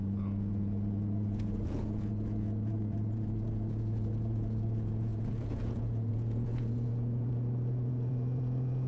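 Nissan RB26DETT twin-turbo straight-six of an R33 Skyline GT-R, heard from inside the cabin, pulling steadily on the road. Its note rises slowly, then drops near the end.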